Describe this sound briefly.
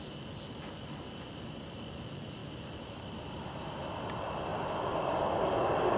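Night ambience of crickets chirping steadily.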